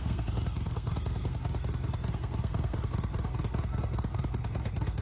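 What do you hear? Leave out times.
Harley-Davidson Twin Cam 95 cubic-inch V-twin running at a steady idle through Vance & Hines exhaust, loud with even firing pulses, just after being started.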